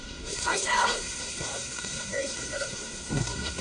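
Men's voices with no clear words: a loud, drawn-out exclamation about a second in, then brief snatches of voice. Under them runs a steady hiss, and there is a dull low thump a little after three seconds.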